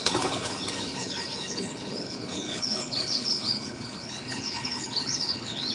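Small garden birds chirping and twittering with many short, high calls, and a brief flutter or rustle about a third of a second in.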